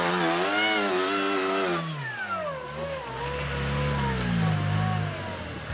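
Rock crawler buggy's engine revving in repeated throttle surges while climbing a steep rock face, its pitch rising and falling; the revs drop about one and a half seconds in, run lower and steadier, then climb sharply again near the end.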